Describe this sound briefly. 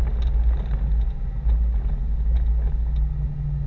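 5.9-litre Cummins straight-six turbo-diesel of a 2007 Dodge Ram 2500, heard from inside the cab, running under way.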